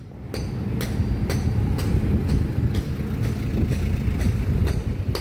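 An engine running close by with a steady low rumble, and sharp knocks repeating about twice a second over it.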